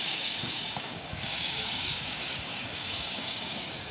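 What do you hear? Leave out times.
Narrow-gauge steam locomotives moving slowly with steam hissing from the cylinder drain cocks.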